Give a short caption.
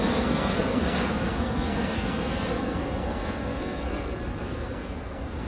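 Douglas DC-8's four turbofan engines at climb power as the jet climbs away after takeoff.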